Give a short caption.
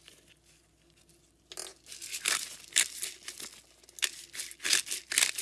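Pepper mill grinding black pepper.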